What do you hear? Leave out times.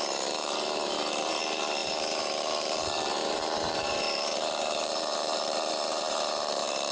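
Gas chainsaw running steadily.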